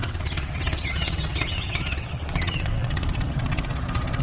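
Engine sound of a small tractor running steadily: a rapid, even chugging with a deep low hum under it.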